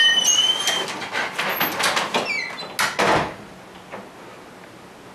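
A glass-paned interior French door being opened, its hinge giving a high, steady squeal for about a second, with a few shorter falling squeaks around one and a half seconds in. About three seconds in there is a single thud as the door shuts, and then little is heard.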